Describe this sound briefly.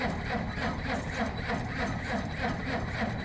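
A heavy engine turning with a steady, fast, even beat that holds unchanged throughout.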